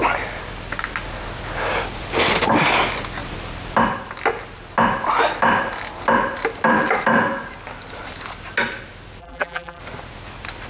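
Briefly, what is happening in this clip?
Wrench working the connecting-rod nuts loose on the crankshaft of a 1.6 L AKL four-cylinder engine.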